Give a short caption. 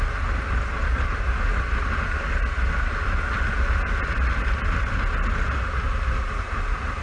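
Honda Silverwing 600 maxi-scooter's parallel-twin engine droning steadily while cruising, under a heavy low rumble of wind on the camera microphone.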